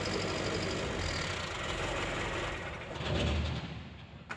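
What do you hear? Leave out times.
Hino Dutro 130 HD truck's diesel engine running steadily, heard close up from under the truck.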